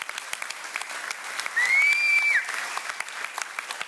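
Audience applauding steadily, with one loud, high whistle about two seconds in that rises slightly, holds for under a second, then drops away.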